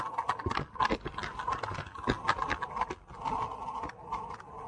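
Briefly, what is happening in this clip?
Wind rushing over a bike-mounted camera and tyre noise on asphalt while a road bike descends at speed.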